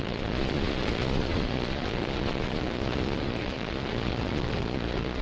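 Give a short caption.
Loud, steady wind rushing over the microphone of a camera carried by a skier going downhill, mixed with the skis sliding on snow.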